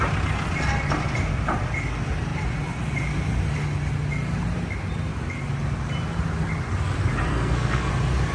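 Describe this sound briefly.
Road traffic: vehicle engines running steadily in a low rumble.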